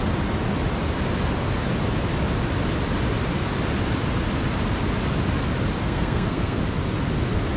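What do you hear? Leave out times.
Waterfall water rushing steadily, a dense, even roar with no breaks.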